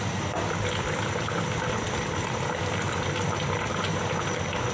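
Chicken simmering in a spiced, turmeric-yellow liquid in a stainless steel pot, bubbling with a steady patter of small pops. One sharp click about half a second in.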